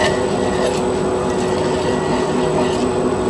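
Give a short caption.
Steady workshop machine hum with several fixed tones. Over it, a hand and small tool rub and scrape around the bore of a freshly turned aluminium wheel hub.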